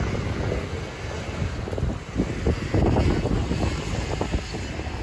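Wind buffeting the microphone: an uneven low rumble that swells in gusts, strongest about two and a half seconds in.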